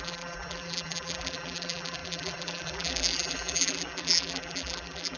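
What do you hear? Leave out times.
Intermodal freight train cars carrying semi-trailers rolling past, with a steady rumble of wheels on the rails.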